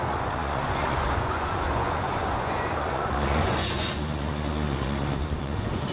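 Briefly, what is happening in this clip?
Diesel semi-truck running close by: a steady heavy rumble with hiss.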